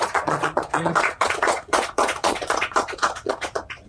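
A small group clapping: many quick, uneven claps that thin out and fade away near the end.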